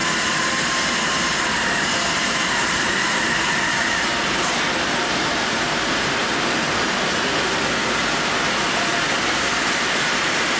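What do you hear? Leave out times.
Horizontal bandsaw running and sawing through a log.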